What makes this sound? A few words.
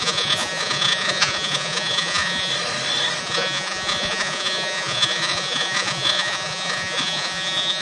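unexplained noise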